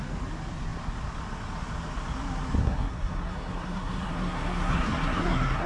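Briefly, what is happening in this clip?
Road traffic passing close by, several vehicles going by one after another with a low rumble and tyre noise that swells and fades.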